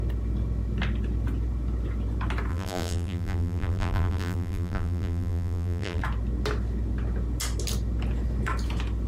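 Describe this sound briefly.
Scattered small clicks and taps of plastic and metal parts being handled as the carburetor and intake are fitted back onto a Husqvarna 246 chainsaw, coming in short clusters over a faint low hum.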